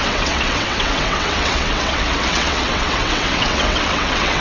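Steady hiss of noise with a few faint scattered ticks.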